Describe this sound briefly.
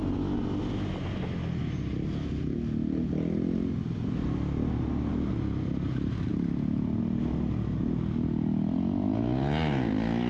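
KTM Adventure motorcycle engine breathing through a Yoshimura R77 full-system exhaust while being ridden. The engine note rises and falls continuously as it accelerates, changes gear and rolls off, with a few quick drops and climbs in pitch.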